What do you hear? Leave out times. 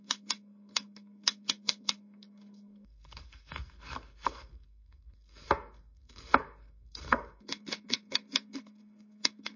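Kitchen knife chopping garlic cloves on a wooden cutting board.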